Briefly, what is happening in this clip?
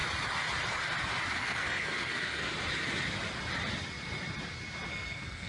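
Jet airliner's engines running loud, a steady rushing roar with a high whine held on several steady tones.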